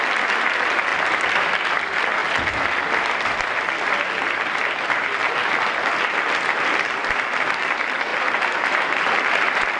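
Audience applauding, a steady dense clapping that holds at one level.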